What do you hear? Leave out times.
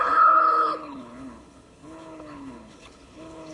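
A cow mooing in long, drawn-out calls.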